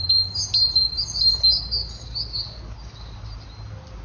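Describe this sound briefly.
Small songbirds singing short, quick, high chirping phrases, repeated again and again with brief gaps, over a steady low rumble.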